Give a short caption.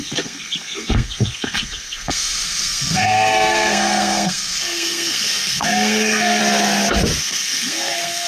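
Sheep bleating several times.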